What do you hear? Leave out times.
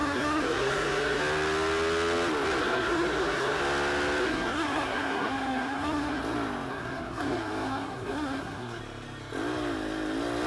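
Honda C70 with a racing-tuned, bored-up 120cc four-stroke single-cylinder engine, ridden hard and very loud.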